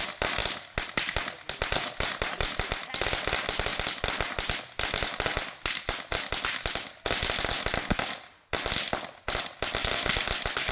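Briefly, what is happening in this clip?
A long string of firecrackers going off in rapid, continuous popping.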